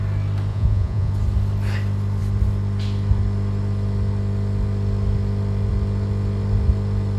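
Dual-boiler espresso machine's pump running with a steady hum while it extracts tea through the portafilter in tea mode.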